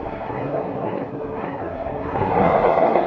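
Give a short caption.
Rushing wind on the microphone mixed with the hiss and scrape of skis on packed snow during a downhill run.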